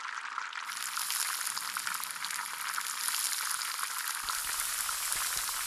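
Food sizzling as it fries in a hot pan: a steady hiss with many small crackling pops. A low rumble joins in a little past halfway.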